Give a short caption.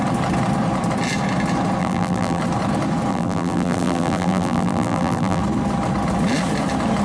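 Old Kawasaki two-stroke motorcycle engines idling steadily, with a constant exhaust drone and no revving.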